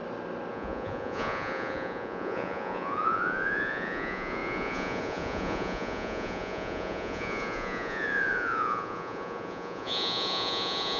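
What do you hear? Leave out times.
CNC lathe machining a small screw with coolant running.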